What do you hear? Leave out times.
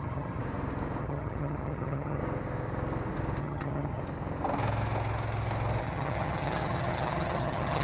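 GX2113 drum wood chipper running with a steady low hum.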